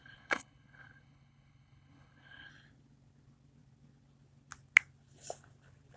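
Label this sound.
phone handling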